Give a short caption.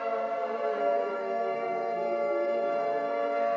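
Air-raid style civil-defense siren wailing.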